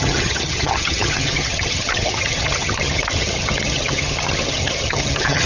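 Light rain falling on calm seawater: a faint patter of scattered, irregular drop ticks on the surface.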